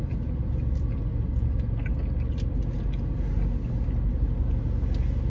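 Steady low hum inside a car cabin, with faint scattered clicks and rustles of someone rummaging beside the seat for a hot sauce bottle.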